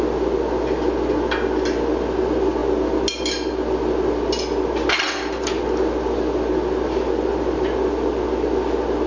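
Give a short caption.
Woodworking machinery running with a steady hum, with scattered clicks and knocks of boards and tools being handled.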